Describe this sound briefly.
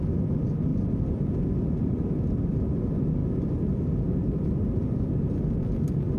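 Jet airliner's engines during takeoff.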